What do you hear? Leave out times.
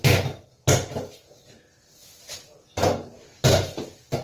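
Mini basketball thrown at a small hoop.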